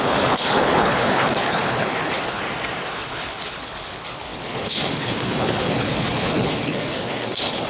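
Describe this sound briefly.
Steel bonsai scissors snipping the new candles of a Japanese black pine during summer candle cutting (mekiri).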